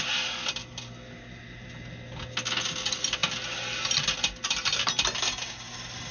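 Quarters clinking and clattering in a coin pusher arcade machine, in clusters of sharp metallic clicks as coins drop and are shoved across the playfield, over a steady low hum.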